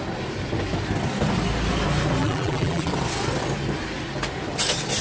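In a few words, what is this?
street ambience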